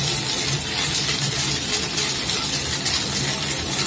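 Blini batter sizzling with a faint, steady crackle in a hot non-stick frying pan.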